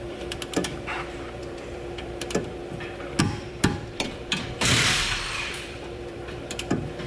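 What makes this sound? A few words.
torque wrench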